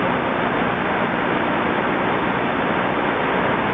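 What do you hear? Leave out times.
Radio receiver static: a steady, loud hiss of band noise from the transceiver's speaker with no station on the frequency.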